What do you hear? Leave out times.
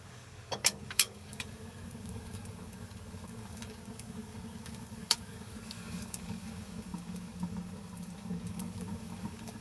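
Fire burning in a small steam locomotive's firebox while the engine is being steamed up, a steady low rumble.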